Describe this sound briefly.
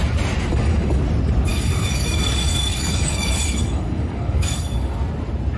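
Freight train of rail tank wagons rolling past, a steady low rumble of steel wheels on the rails.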